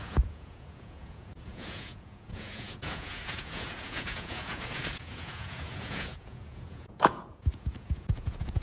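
A pad rubbing and wiping around a dog's ear fur, in several passes. Near the end there is a sharp click, then a quick run of soft low knocks.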